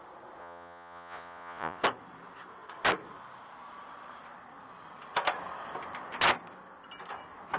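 Chevy S-10 pickup tailgate being worked on its newly fitted cable straps: about five loud, sharp metal clanks at irregular intervals, with lighter knocks and rattles between them.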